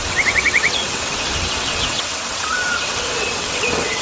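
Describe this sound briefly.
Tropical rainforest ambience: several birds calling over a steady rush of water.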